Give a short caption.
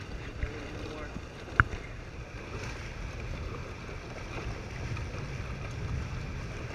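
Steady rush of water and wind past a Prindle 18-2 catamaran sailing fast.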